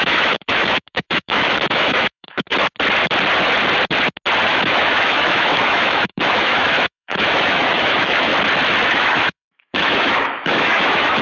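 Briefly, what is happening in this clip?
Firecrackers going off in a rapid, continuous barrage, loud enough to overload the recording, which cuts out briefly many times.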